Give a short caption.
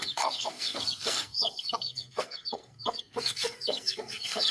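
Baby chicks peeping rapidly and continuously in high cheeps, over a mother hen clucking in a steady, even rhythm.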